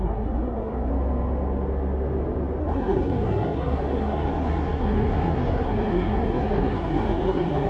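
Old MerCruiser sterndrive engine running hard under load, pulling the boat up onto plane. It gets louder and brighter about three seconds in.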